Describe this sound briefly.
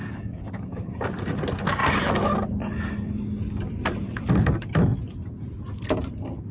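Fishing reel being cranked in a steady whirr while a hooked bluefish is played from a kayak, with a few sharp knocks.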